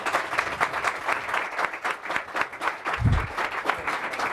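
Audience applauding, many hands clapping at once, with one brief low thump about three seconds in.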